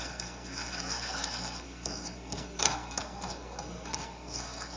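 Wire whisk stirring dry flour mix in a glass bowl: a faint, irregular scratchy swishing, with one sharper click about two and a half seconds in.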